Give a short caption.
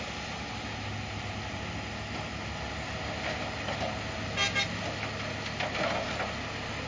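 Diesel engines of a bulldozer and dump trucks running with a steady low rumble.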